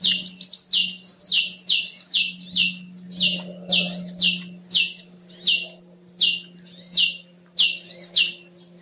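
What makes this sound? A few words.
songbird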